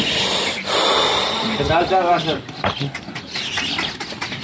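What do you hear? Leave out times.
Rajanpuri goats in a herd.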